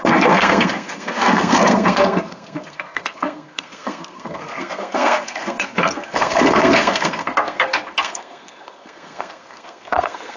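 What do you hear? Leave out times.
Large plastic pot of compost tipped upside down into a wheelbarrow and shaken loose: two long stretches of compost and roots sliding and the pot scraping against the barrow.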